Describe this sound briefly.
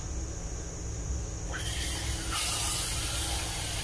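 A short cat meow over a low steady hum.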